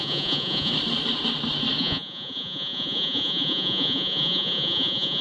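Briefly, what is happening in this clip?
Freight train autorack cars rolling past, a steady low rumble under a continuous high-pitched screech from the wheels.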